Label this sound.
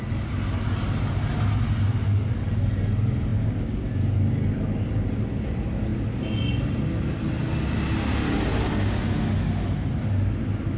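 rumble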